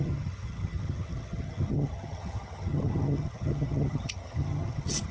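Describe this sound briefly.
Shotguns firing on a driven shoot.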